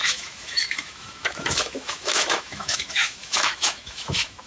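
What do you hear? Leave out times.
Construction-paper pages rustling and crackling as they are turned by hand, a string of irregular sharp crinkles.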